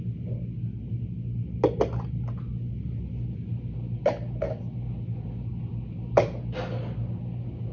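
Several sharp clicks and taps, some in pairs, as small blocks are set on top of upturned plastic cups, the loudest about six seconds in, over a steady low hum.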